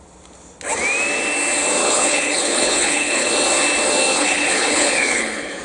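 Makita DCL180 18V cordless stick vacuum switched on about a second in, its motor running with a steady high whine while it is used on a rug. It is switched off near the end, the whine falling as the motor winds down.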